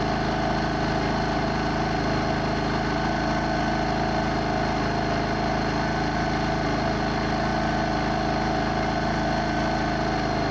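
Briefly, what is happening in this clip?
Bajaj Discover 112 cc single-cylinder four-stroke engine running steadily at a raised idle. Its pitch shifts only slightly while the carburettor air-mixture screw is being adjusted for the highest RPM.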